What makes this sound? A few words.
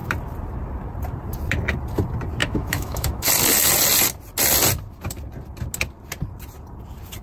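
ratchet wrench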